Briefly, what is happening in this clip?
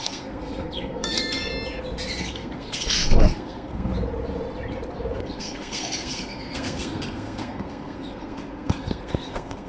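Budgerigars moving about at the nest: scattered short chirps and rustling.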